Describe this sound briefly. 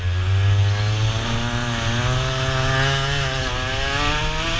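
Racing kart engine at full race pace, heard on board, its revs climbing and falling several times as the kart accelerates and slows.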